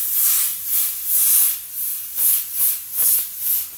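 Airbrush spraying black paint in about eight short hissing bursts, started and stopped with each stroke while a name is lettered onto a T-shirt.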